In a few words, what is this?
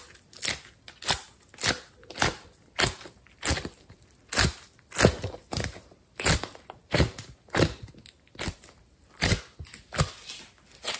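slime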